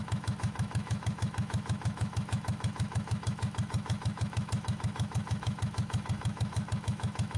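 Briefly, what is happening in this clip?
Vintage Petter PAZ1 1.5 BHP single-cylinder diesel engine running steadily with an even firing beat, belt-driving an alternator that is charging batteries.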